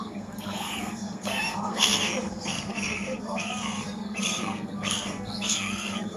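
A cat mewing over and over, a quick run of short calls about two a second, over a faint steady hum.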